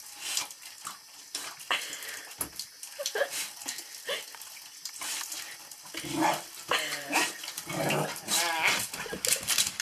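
A dog barking and whining excitedly, with most of the calls coming in the second half, over short knocks and scrapes as she moves about in the tub.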